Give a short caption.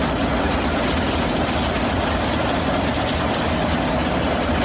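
Compact ride-on street sweeper running steadily as it drives over pavement, its two rotating side brushes scrubbing the road surface.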